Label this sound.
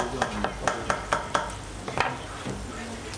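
knife chopping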